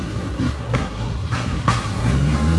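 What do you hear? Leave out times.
Cars and a motorcycle revving and driving off one after another, with engine pitch rising and falling over and over.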